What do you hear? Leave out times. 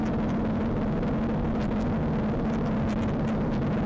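Suzuki DL650 V-Strom's V-twin engine running at a steady, unchanging pitch, very loud on the onboard recording, with scattered clicks over it.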